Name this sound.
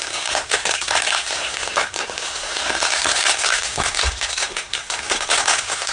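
bubble wrap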